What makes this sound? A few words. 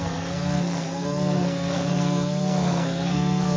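lawn tool engine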